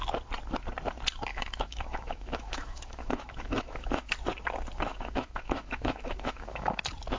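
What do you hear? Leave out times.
Wet chewing and mouth smacking of raw shrimp in chili oil, heard as a dense, irregular stream of small clicks and squelches.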